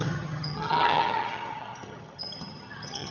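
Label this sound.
volleyball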